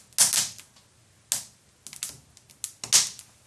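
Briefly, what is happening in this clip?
Wood fire crackling in a wood stove.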